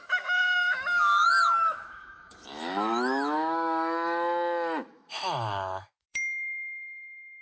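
Cattle mooing, about three long calls, the longest rising and then dropping off sharply. About six and a half seconds in, a bell is struck once and rings on with a clear tone that slowly fades.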